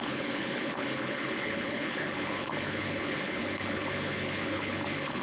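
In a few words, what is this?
shoe buckle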